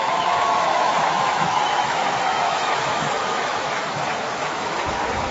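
Audience applauding, faint and steady.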